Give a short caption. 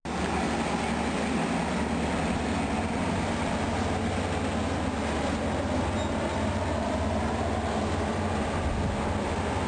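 Diesel locomotive engine running with a steady drone as passenger carriages are pushed slowly out of the station, rolling on the rails.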